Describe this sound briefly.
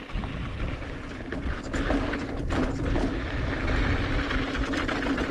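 Mountain bike ridden down a rocky trail, heard from a camera on the bike or rider: wind buffets the microphone while the tyres and frame rattle and clatter over rock.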